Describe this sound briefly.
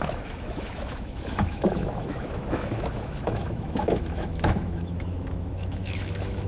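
Small wooden boat being worked on the water: splashing and sloshing as a pole is pushed through the water.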